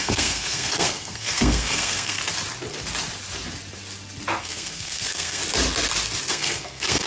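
Shiny gift-wrap paper being torn and crumpled as a present is unwrapped: a run of irregular rustles and rips, the loudest tear near the end.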